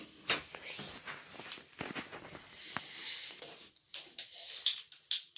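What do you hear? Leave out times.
Fabric rustling and scattered sharp clicks and knocks as someone gets up off a bed and handles clothes on plastic hangers on a hanging clothes rack.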